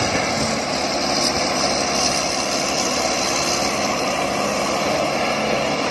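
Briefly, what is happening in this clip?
Diesel engines of several working excavators running with a steady drone.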